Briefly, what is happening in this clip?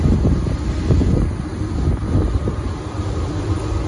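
DB Class 425 electric multiple unit pulling out of the station and passing close by: a steady rumble of wheels on rail and running gear, with uneven low buffeting throughout.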